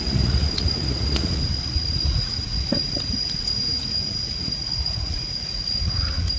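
A steady, high-pitched insect drone over a low rumble, with a few faint clicks and one sharper click about two and a half seconds in.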